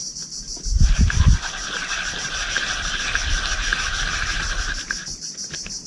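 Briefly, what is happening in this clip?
Steady high-pitched, evenly pulsing chorus of insects.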